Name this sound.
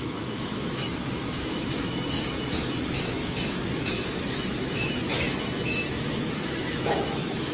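cereal pouring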